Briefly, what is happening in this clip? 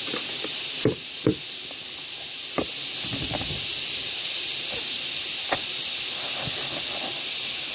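Steady high hiss, with light scraping and scattered sharp knocks.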